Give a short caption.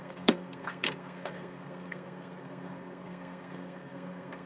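A steady low hum with a few light clicks and taps from glue-up work as wood glue is spread with a small brush along a wooden inlay strip.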